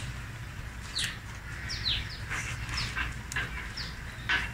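Small birds chirping: a loose series of short chirps, each sliding quickly down in pitch, several in a few seconds.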